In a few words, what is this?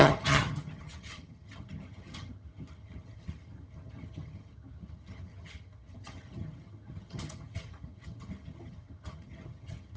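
footsteps and door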